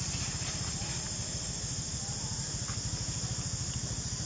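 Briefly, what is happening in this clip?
Steady high-pitched insect drone in the forest.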